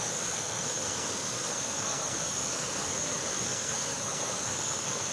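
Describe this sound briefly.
Waterfall pouring down a rock face and splashing into a pool: a steady, even rush of water.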